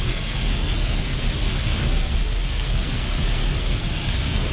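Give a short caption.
Steady road and engine rumble inside a car driving through heavy rain, with rain hitting the windshield.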